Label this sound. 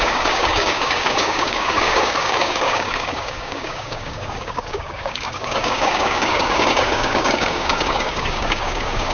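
fish splashing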